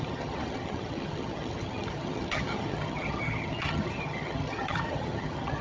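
Three sharp knocks about a second apart, the middle one the loudest, as two young goats butt heads in play.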